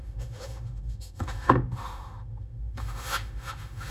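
A cardboard watch box being unpacked by hand: the outer sleeve slides off and the foam-lined lid is lifted, with faint rubbing and scraping of card and a couple of light knocks about one and a half seconds in.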